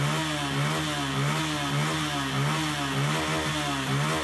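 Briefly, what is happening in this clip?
Honda Verza 150's air-cooled single-cylinder engine idling after a piston replacement.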